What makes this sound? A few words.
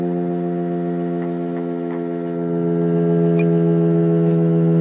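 siren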